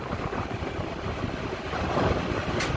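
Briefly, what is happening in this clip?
JNR 185 series electric train running on the rails, heard through an open window with the rush of air.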